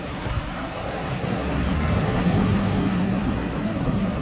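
City street ambience: a steady rumble of road traffic that swells for a second or two in the middle as a vehicle goes by.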